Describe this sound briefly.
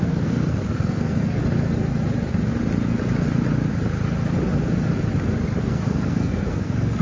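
Motorcycle engine running steadily at low speed with road rumble from the rough surface, as heard from a camera mounted on the bike.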